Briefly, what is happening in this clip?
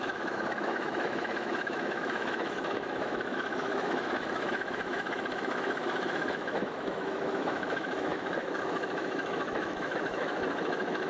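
BR Class 25 diesel locomotive D5217's Sulzer 6LDA28 six-cylinder engine working steadily at full power, heard from a window close behind the locomotive as the train runs along.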